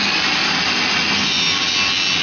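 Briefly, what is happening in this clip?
Angle grinder with a cutting disc cutting into a large metal pipe.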